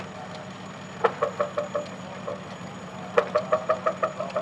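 V8-engined Massey Ferguson tractor engine running steadily while pulling a weighted trailer. Twice it breaks into runs of loud, rapid knocking at about six knocks a second: briefly about a second in, then longer from just past the middle.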